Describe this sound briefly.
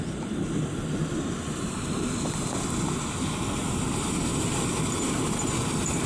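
Steam locomotive NM25 approaching with its train, its running noise growing steadily louder.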